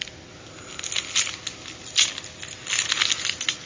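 Clear plastic shrink-wrap on a firework pack crinkling as it is handled and turned, in short scattered rustles with one sharper crackle about two seconds in.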